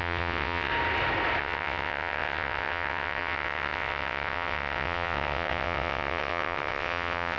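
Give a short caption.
Airbus A350-900 Rolls-Royce Trent XWB turbofan engines running with a steady whine over a broad roar.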